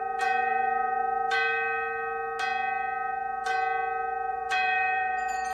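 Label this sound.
clock chime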